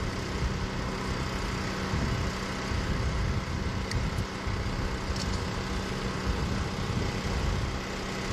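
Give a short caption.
An engine running steadily at a constant speed, its hum unchanging.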